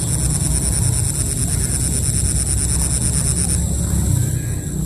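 Wind rumbling on the microphone, with a faint, high, pulsing whine that stops about two-thirds of the way through.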